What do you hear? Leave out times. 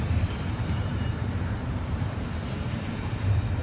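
Double-stack intermodal freight train's container well cars rolling past: a steady low rumble of steel wheels on rail.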